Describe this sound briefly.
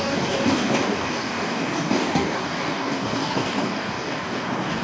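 Red DB Class 425 regional electric multiple unit rolling past. Its wheels click over rail joints and points.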